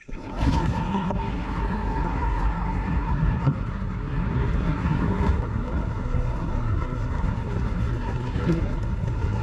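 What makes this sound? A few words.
outboard motor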